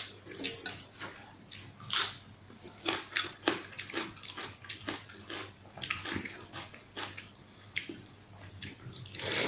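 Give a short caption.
Close-up wet eating sounds of pakhala, cooked rice soaked in water, eaten by hand: chewing and sharp lip smacks at an irregular pace, with wet squishing of the watery rice.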